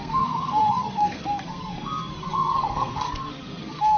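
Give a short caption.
Many caged zebra doves (perkutut) cooing, their phrases of rapid bubbling notes overlapping almost without a break.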